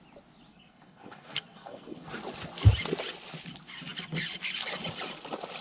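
Hookset and fight of a smallmouth bass on a baitcasting rod from an aluminium boat. A single hard knock about two and a half seconds in, the angler's weight landing on the deck as he sets the hook, is the loudest sound. Around it runs a stretch of irregular scratchy clicking and hiss as the fish is played.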